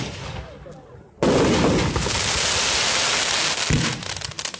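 A firework bursts with a sharp bang and its echo dies away. About one and a half seconds in, a dense barrage of rapid crackling bursts starts and keeps going until just before the end, with a heavier thump near the end.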